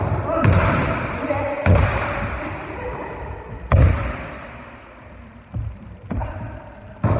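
A basketball hitting the hoop and bouncing on a hardwood gym floor: three loud bangs in the first half, each ringing out in a long echo through the large hall, then lighter knocks near the end.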